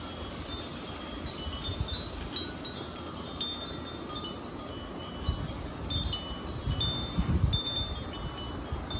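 Wind chimes ringing irregularly at several high pitches. From about halfway through, gusts of wind rumble on the microphone.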